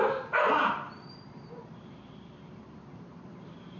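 Australian Shepherd barking: a bark at the very start and one more about half a second later, then it stops about a second in.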